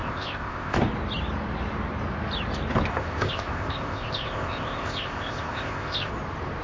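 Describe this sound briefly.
An SUV's doors and tailgate being opened and shut: four sharp clunks spread through.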